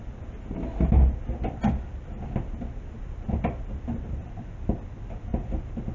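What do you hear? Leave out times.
Wooden clothespins clicking and rattling against a wire wreath frame as one is worked off the frame by hand. A scatter of small clicks.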